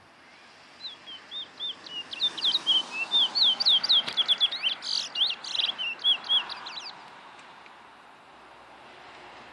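A caged black songbird singing one long phrase of quick, slurred whistled notes that grows louder and speeds into a rapid run, then stops about six and a half seconds in.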